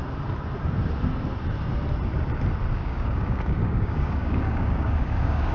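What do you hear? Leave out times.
Wind buffeting the microphone of a camera on a moving electric scooter, a dense rushing noise that grows steadily louder.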